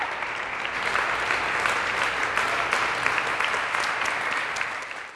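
Theatre audience applauding, a dense steady clapping that stops abruptly near the end.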